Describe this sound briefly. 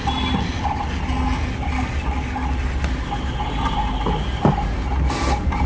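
SkyCut C24 vinyl cutting plotter running, its motors whirring and humming as the cutting head travels and the rollers shift the printed sticker sheet, with short higher motor whines; the machine is a bit noisy.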